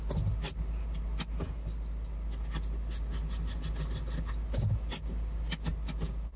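Quick clicks of a ratchet wrench tightening the parking brake cable's adjusting nut. Then a run of separate clicks from the Toyota MR2 Spyder's parking brake lever ratchet as the lever is pulled up, the clicks counted to check lever travel against the 5 to 8 click spec.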